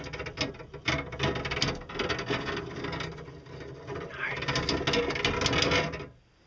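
Newly installed steel pedal-drive gears turned by hand, the teeth of the large gear clicking rapidly through the mesh with the small pinion. The mesh is still rough because the teeth have not yet worn in. The clicking stops abruptly near the end.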